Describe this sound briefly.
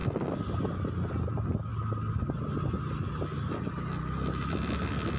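Motor vehicle running steadily as it travels along a road, with wind noise on the microphone.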